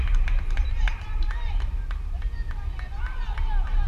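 Wind rumbling on the microphone, with distant voices of players and spectators calling out at a softball game. A quick series of sharp claps or clicks comes in the first second and a half.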